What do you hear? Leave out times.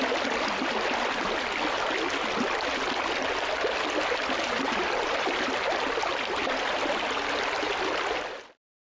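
River rapids rushing over rocks.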